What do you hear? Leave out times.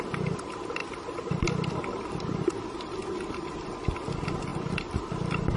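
Underwater ambience picked up by a diving camera: scattered sharp clicks and crackles over an irregular low rumble, with a faint steady hum.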